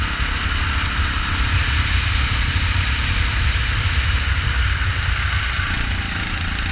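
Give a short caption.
Go-kart engine running steadily at race pace over a heavy low rumble.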